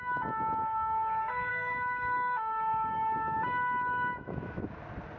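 Fire engine's French two-tone siren (pin-pon), alternating between two pitches about once a second, loud. It cuts off about four seconds in, leaving the truck's engine running as it pulls in.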